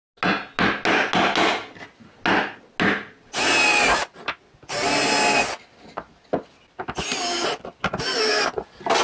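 A few sharp knocks on wood, then a cordless drill run in about six short bursts under a second each, drilling and driving screws into a plywood cross brace.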